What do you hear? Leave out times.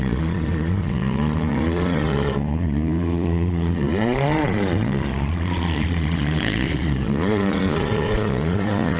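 Demolition derby car's engine revving up and falling back again and again.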